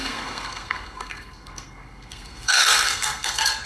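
A handful of small rocks dropped into a metal muffin tin, clattering sharply about two and a half seconds in and rattling as they settle over about a second, after a few faint clicks.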